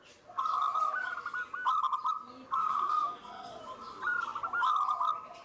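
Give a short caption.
Zebra dove (local perkutut) singing.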